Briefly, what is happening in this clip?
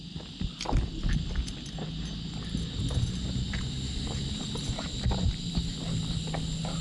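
Footsteps on a concrete sidewalk with irregular clicks and rattles as a dog is walked on a leash.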